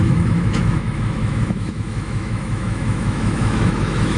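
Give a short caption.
ALCO diesel locomotive's engine running steadily as the locomotive moves slowly on a switching move.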